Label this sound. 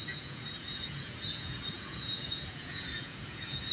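cricket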